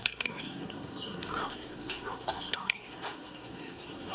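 A spoon clicks against a plate in two quick pairs, one just after the start and one a little past the middle, while birds chirp in the background.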